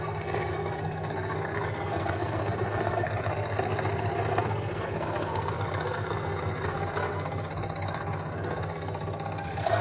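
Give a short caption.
A few light clicks and knocks.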